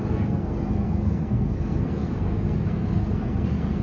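Scania K230UB city bus's five-cylinder diesel engine running steadily, heard from inside the bus.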